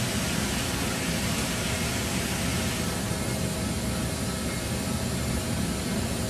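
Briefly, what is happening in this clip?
Aerosol spray-paint can hissing steadily as it sprays a wavy line onto a moving paper roll, with steady low-pitched noise underneath.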